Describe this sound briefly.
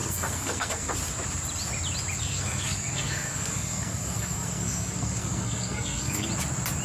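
Insects chirping in rows of short, rapid pulses, over a steady low rumble and a faint steady high whine.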